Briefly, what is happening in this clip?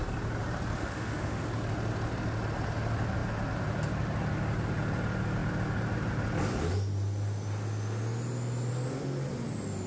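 1998 John Deere 6068TF 6.8 L turbocharged inline-six diesel on a test run: idling steadily.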